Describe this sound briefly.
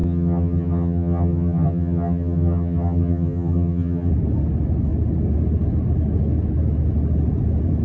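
Airbus A321 cabin noise during the climb after takeoff: the steady roar of the jet engines and airflow, heard from a window seat.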